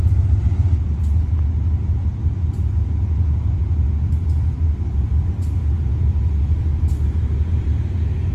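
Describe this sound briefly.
Diesel locomotive GEA 4538 running with a steady, deep rumble.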